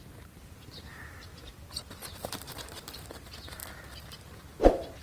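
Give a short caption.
Small birds chirping faintly while a dog's paws patter and scuff on gravel as it runs off.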